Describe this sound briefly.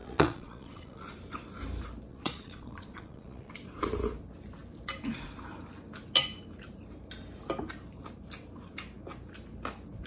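A person eating Korean thin noodles in anchovy broth and kimchi: chewing and slurping in short bursts, with sharp clicks of chopsticks and a ceramic soup spoon against the dishes.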